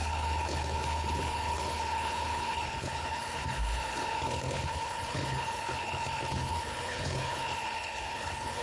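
Electric hand mixer running at a steady speed, its motor giving a constant whine. Its metal beaters make scattered knocks and scrapes against a stainless steel bowl while beating white shortening and powdered sugar into buttercream.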